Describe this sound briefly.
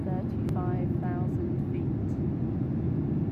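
Airliner cabin noise at cruising altitude: a loud, steady low rush of engine and airflow that never changes. Faint voices are heard at times.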